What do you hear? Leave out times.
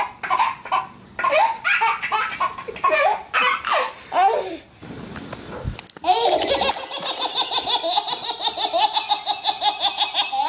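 Babies laughing hysterically in rapid, rhythmic belly laughs.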